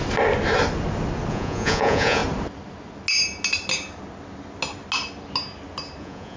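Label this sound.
knife chopping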